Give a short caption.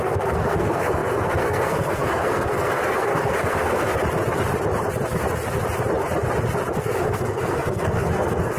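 Motorboat under way at speed: a steady rush of engine, water and heavy wind buffeting on the microphone.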